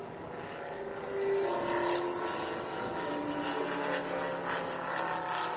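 Engine and propeller of a large radio-controlled Boeing Stearman model biplane running in aerobatic flight. The engine note drops in pitch from about one and a half seconds in.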